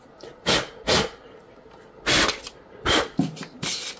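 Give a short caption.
Hands handling a rubbery mesh non-slip mat and a phone on a wooden tabletop.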